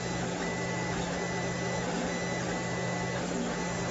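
Lulzbot TAZ 5 3D printer printing: its stepper motors whine at a high pitch that switches on and off with each move of the print head, over a steady low hum.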